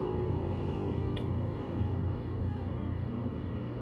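Steady low background hum, with one faint click about one and a half seconds in.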